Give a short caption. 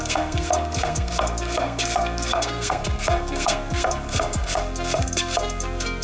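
Fujiwara Denka Aogami Super nakiri knife slicing peeled mango on an end-grain wooden cutting board.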